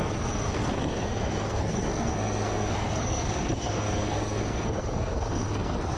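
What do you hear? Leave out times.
HAL Dhruv helicopter running close by: a steady, loud low rotor drone over wide rushing noise, with a thin high turbine whine held throughout.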